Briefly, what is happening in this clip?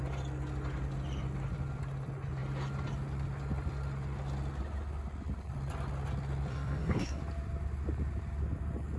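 Cat 304C CR mini excavator's diesel engine running steadily while the boom, arm and bucket are worked hydraulically, its note shifting several times as the hydraulics load and unload it. Scattered sharp knocks come from the working machine.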